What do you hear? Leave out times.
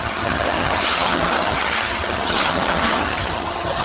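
Wind blowing hard on the microphone over choppy lake water.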